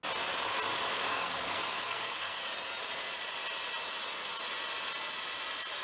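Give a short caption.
Electric random orbital sander running on hardwood, hooked up to a dust extractor.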